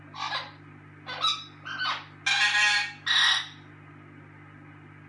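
Orange-winged Amazon parrot giving a run of about five loud, harsh squawking calls, the longest near the middle. These are calls that the owner presents as the bird's in-heat (breeding-condition) calls.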